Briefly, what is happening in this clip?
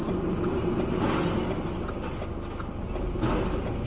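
Dashcam recording inside a car.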